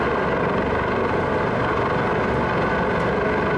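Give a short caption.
Airbus AS365 Dauphin helicopter hovering overhead with a load on a long line, running steadily: a constant rotor and turbine noise with several steady whining tones over it.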